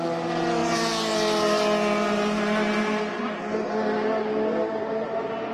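Historic CanAm race car's V8 engine at speed, passing close: one steady engine note that falls in pitch and then levels off as the car goes by, with a rush of higher noise at the moment of passing, about a second in.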